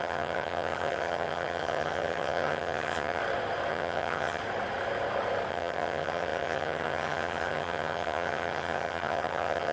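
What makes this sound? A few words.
lathe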